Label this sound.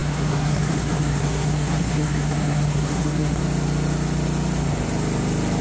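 excavator engine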